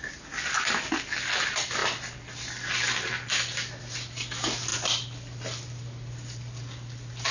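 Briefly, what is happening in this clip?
Disposable rubber examination gloves being pulled on and stretched over the hands.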